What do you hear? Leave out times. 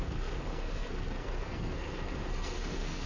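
Scania R420 tractor unit's diesel engine running at low revs.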